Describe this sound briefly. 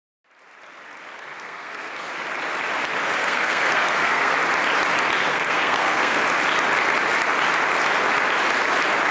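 Concert audience applauding.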